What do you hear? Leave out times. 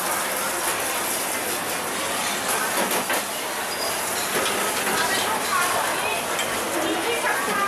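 Busy commercial kitchen din: a steady rushing noise with background voices, and a few sharp clinks of steel bowls and utensils.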